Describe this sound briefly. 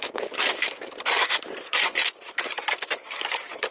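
Shovelling and ground-clearing: irregular crunching and scraping of a shovel working gravel in a pickup bed, and a hand tool dragging through dry leaves and dirt.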